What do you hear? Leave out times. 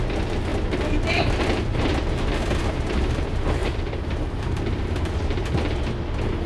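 Bus running on the road, heard from inside: a steady low rumble of engine and road noise, with faint voices of passengers now and then.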